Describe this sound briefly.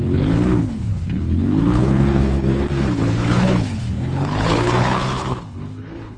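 Side-by-side UTV engine revving hard on a hill climb, the revs rising and falling several times under throttle.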